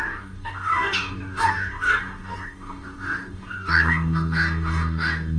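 Chickens clucking over and over in short repeated calls. A steady low hum comes in suddenly about three and a half seconds in.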